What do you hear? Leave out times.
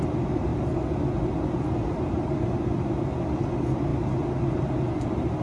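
Steady cabin noise heard inside a Boeing 737-800 in flight: the even rush of air along the fuselage together with the constant hum of its CFM56 turbofan engines, with a low drone that doesn't change.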